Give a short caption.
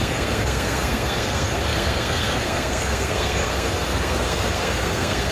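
Steady outdoor background noise, an even rushing hiss with a low rumble, with a few faint, short, high bird chirps.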